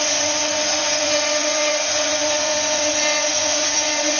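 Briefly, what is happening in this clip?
CNC router's high-speed spindle motor running with a steady whine while its bit carves a relief into a wooden panel, the hiss of the cutter in the wood mixed in.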